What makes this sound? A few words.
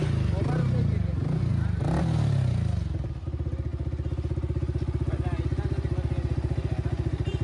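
motorcycle engine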